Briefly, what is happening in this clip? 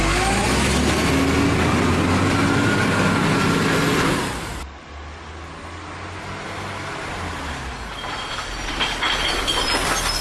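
The small electric motor and plastic gears of a wired-remote toy dump truck whirring as it tips its bed.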